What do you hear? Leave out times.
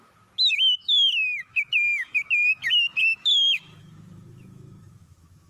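Oriental magpie-robin (kacer) singing.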